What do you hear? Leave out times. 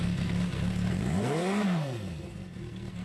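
Honda CB400F's 408 cc air-cooled inline-four idling through a chrome Yoshimura 4-into-1 exhaust.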